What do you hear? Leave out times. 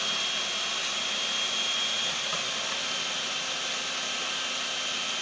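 Countertop food processor motor running steadily at full speed, its blade chopping soap noodles into powder for homemade laundry detergent.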